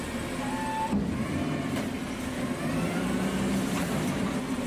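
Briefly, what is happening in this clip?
Automated side-loader garbage truck's diesel engine running, its pitch rising and falling several times as it revs up and settles.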